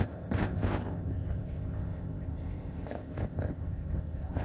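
Harley-Davidson touring motorcycle's V-twin engine running at low speed as the bike rolls slowly along, with other motorcycles running close by and short gusts of noise in between.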